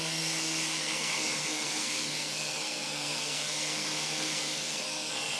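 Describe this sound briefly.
Random orbital sander running steadily on a wooden frame during a final sanding with 150-grit paper, with a dust-extraction hose drawing on it. It makes an even hum with a hiss over it.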